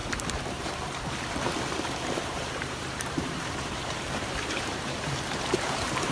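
Flash-flood debris flow, muddy water carrying a mat of logs and branches down a wash: a steady rushing wash of water and mud, with a few faint clicks of knocking wood.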